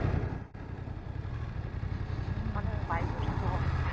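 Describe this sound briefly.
Riding noise on a moving BMW F900R parallel-twin motorcycle: wind rush over the microphone with the engine running underneath.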